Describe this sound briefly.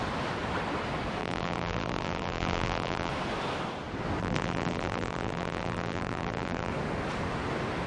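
Ocean surf washing up a sandy beach: a steady rush of breaking waves and foam.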